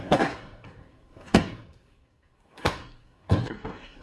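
Four sharp knocks and clunks from the old train car's seat fittings being handled. The loudest comes about one and a half seconds in, and there is a short quiet gap before the last two.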